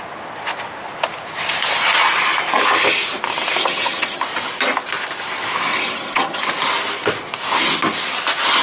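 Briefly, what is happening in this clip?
Sheets of paper being folded and handled by hand: palms rubbing down the folds and paper sliding and rustling on the bench.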